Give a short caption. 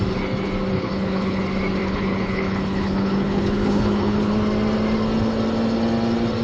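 Mazda Miata's four-cylinder engine running under load at track speed, heard from inside the cabin.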